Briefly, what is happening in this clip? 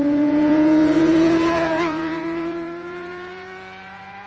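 Honda CBR600RR inline-four with a GPR aftermarket exhaust riding past at speed.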